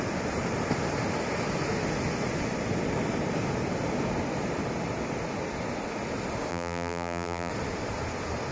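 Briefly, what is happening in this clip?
Small ocean waves breaking and washing up a sandy beach.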